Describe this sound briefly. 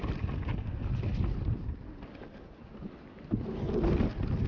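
Wind buffeting the action camera's microphone over the rumble of mountain bike tyres on a rough dirt trail, with the bike rattling and knocking over bumps.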